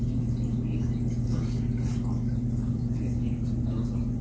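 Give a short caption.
Aquarium pump humming steadily, with faint water trickling and dripping.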